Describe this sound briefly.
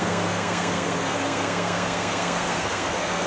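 Steady wind rush on the microphone of an open flex-wing microlight in flight. Underneath it runs the faint drone of its Rotax 912 four-cylinder engine at cruise, shifting slightly in pitch.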